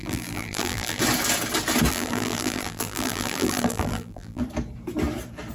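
A hand rummaging blindly among packaged snacks inside a cardboard box: plastic wrappers rustling and crinkling, with light knocks against the box, busiest in the first few seconds.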